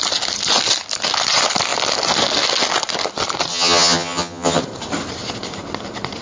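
Foil trading-card pack wrapper crinkling and tearing as it is pulled open. The dense crackling lasts about five seconds, then dies down to a few faint clicks as the cards are handled.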